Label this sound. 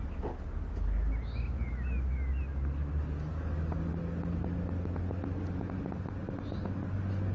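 crow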